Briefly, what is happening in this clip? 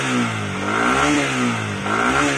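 Yamaha R15's 155 cc single-cylinder engine revved through its stock exhaust while standing still.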